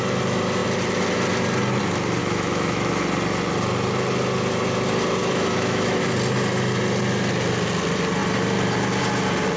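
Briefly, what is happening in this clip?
Predator 28RX stump grinder's engine running under load as its cutter wheel grinds into a large sequoia stump, with a dense chipping noise over the engine note. The engine pitch sags and recovers a few times as the wheel bites into the wood.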